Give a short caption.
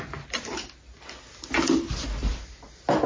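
Plastic parts of a kids' ride-on car being handled and fitted together during assembly: irregular clicks, knocks and light rattles.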